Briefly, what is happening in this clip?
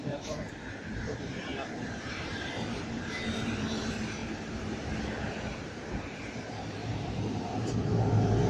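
Road traffic on a city street, with a large vehicle passing close by.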